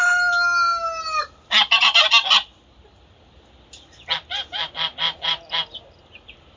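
Geese calling: a long, drawn-out wavering call, then a loud quick run of about six honks, and a few seconds later a quieter run of about seven honks.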